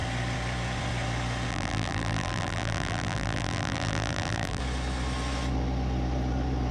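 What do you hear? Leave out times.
A vehicle engine running steadily at low speed.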